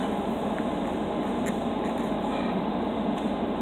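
Car air-conditioning blower running, a steady, even rush of air at constant level.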